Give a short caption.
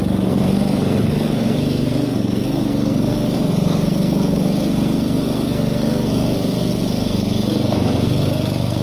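Yard Force petrol walk-behind lawn mower engine running steadily while cutting long grass, its pitch wavering slightly as it is pushed back and forth.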